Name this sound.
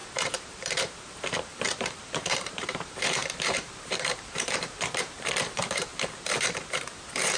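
model train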